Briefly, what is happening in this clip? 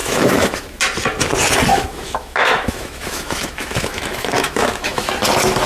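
Knobby bicycle tire being worked off its rim by hand: irregular rubber scraping and rubbing against the rim as the stuck bead is pulled free.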